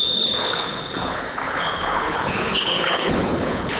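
Table tennis play: a celluloid ball striking bats and the table, heard as a few short high pings over steady noise in a large hall.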